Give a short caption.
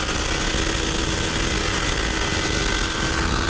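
Motorcycle engine running under way at a steady cruising pitch, with heavy rushing noise from wind and the road.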